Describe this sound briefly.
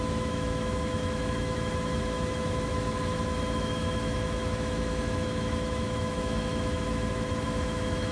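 UH-1 helicopter in steady cruising flight, heard from inside the cabin: a loud, even rumble of rotor and engine with a steady whine held on several pitches above it.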